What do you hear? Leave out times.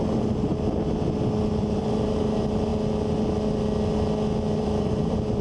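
North Wing Maverick 2 ultralight trike's engine and pusher propeller running in flight at a steady throttle, a constant drone that holds one pitch throughout.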